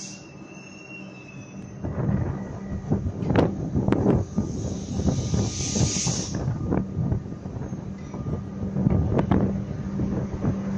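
Comeng electric suburban train departing, with a steady motor hum; about one and a half seconds in it grows louder, the wheels rumbling and knocking over rail joints as the carriages pass. A brief hiss sounds about halfway through.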